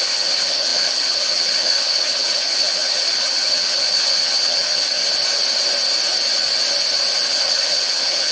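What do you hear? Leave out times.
Steady high-pitched hiss of pressurised CO2 escaping at a rocket engine's cold-flow test stand, unbroken and unchanging, with the tank held at about 32 bar.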